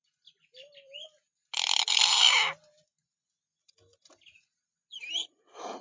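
Hill myna calling. A few short whistled notes lead into a loud, harsh screech about one and a half seconds in that lasts about a second, and two shorter calls come near the end.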